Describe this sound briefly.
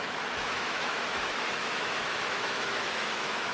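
Steady street ambience: a continuous even rush of traffic noise at one level throughout.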